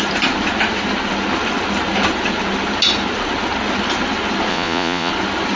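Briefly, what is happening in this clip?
Marinated mutton pieces sizzling steadily in a kadai of hot oil and spice paste, with occasional sharp knocks of a wooden spatula against the pan.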